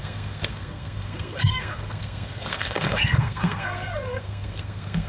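British shorthair kittens mewing faintly: a short high mew about one and a half seconds in, then a longer mew that falls in pitch, with a couple of soft bumps from their play.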